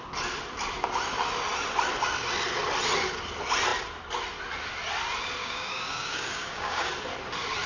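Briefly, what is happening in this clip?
Electric RC drift car's motor whining, its pitch rising and falling again and again as the throttle is worked through the drifts.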